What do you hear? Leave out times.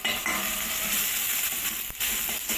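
Ginger-garlic paste with curry leaves and dried red chillies sizzling in hot oil in a stainless steel kadai, stirred with a spoon that clicks and scrapes against the pan several times.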